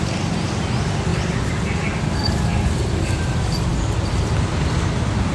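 Puppies faintly squeaking and whimpering, a few short high squeaks scattered over a steady low rumble.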